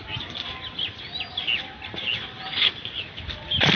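Small birds chirping repeatedly in short calls, with a brief loud burst of noise just before the end.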